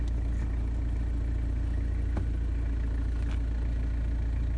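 Vehicle engine running steadily with a low drone, heard from inside the vehicle as it moves slowly, with a few light knocks.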